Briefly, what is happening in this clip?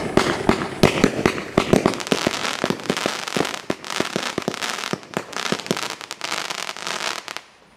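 A Boomwow BW1512 30-shot, 500-gram consumer fireworks cake firing.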